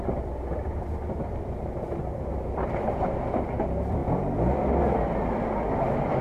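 UAZ-469 off-road truck's engine running under load as it crawls up a muddy, rocky stream bed, getting louder from about two and a half seconds in.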